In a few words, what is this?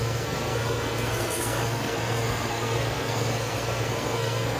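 machinery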